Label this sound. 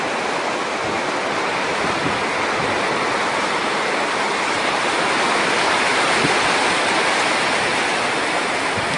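ocean waves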